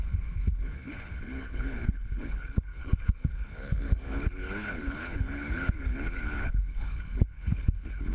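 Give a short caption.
Dirt bike engine running under load, its pitch rising and falling over and over as the throttle opens and closes on a rough trail, with knocks from bumps and wind on the microphone.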